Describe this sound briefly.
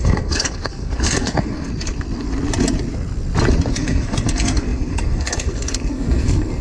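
2013 Kona trail hardtail mountain bike ridden over bumpy dirt singletrack: the tyres keep up a low rumble while the frame and drivetrain rattle, with frequent sharp knocks as it hits roots and bumps.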